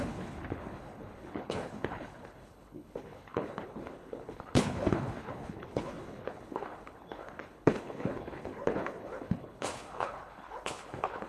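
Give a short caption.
Fireworks going off all around in an irregular barrage of sharp bangs, some near and loud, others distant and fainter, each with an echoing tail.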